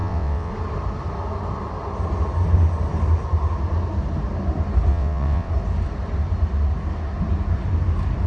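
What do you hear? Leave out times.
Interior running noise of a Siemens U2 light rail car in motion.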